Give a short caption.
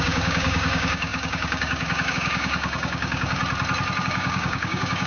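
Freshly reassembled CD Z170 single-cylinder diesel engine firing up after hand-cranking and settling into a steady run with a fast, even firing beat.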